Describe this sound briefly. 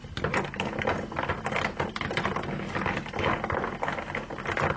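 Kitchen handling sounds: plastic crinkling and lettuce leaves rustling as they are pulled apart and dropped into a plastic bowl.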